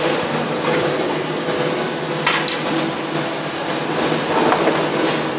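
Plastic injection moulding machine running with a steady hum, with a sharp metallic clank about two seconds in and lighter knocks a couple of seconds later.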